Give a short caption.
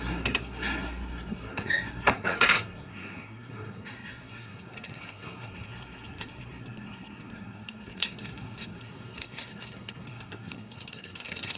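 Cooking sounds: scattered metallic clinks and knocks, as of a utensil or lid against a cooking pot, with a few short stretches of hiss.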